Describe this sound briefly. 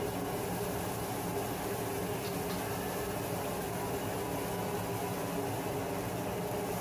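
Wok stir-frying over a high-flame gas burner: the burner and kitchen exhaust run with a steady noise, food sizzles in the wok, and the metal ladle clinks against the wok a few times.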